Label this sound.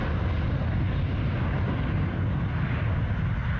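jet airliner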